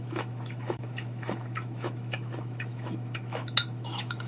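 Close-miked chewing and small mouth noises with light clicks of utensils, and one sharp clink of a utensil against a dish about three and a half seconds in, over a steady low hum.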